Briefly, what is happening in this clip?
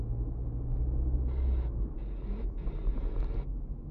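A car driving, heard from inside the cabin: a steady low rumble of engine and tyres, with short knocks from the road surface scattered through.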